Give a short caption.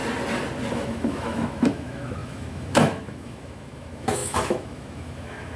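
Plastic basket drawer of a GWEICH air fryer being slid into its housing.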